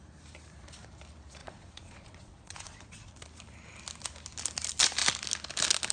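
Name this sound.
foil wrapper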